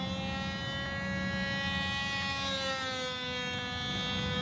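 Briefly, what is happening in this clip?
Radio-controlled model airplane engine running at high speed with a steady high-pitched whine.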